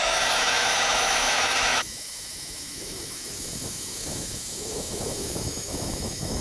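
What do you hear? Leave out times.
Portable band saw cutting through a steel round bar.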